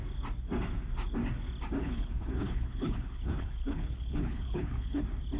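Battery-powered toy steam locomotive running on plastic track: a steady motor whir under a regular clatter of about four clicks a second.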